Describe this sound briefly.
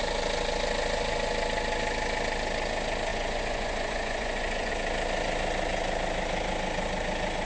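Turbo-diesel engine of a Renault Master van idling steadily.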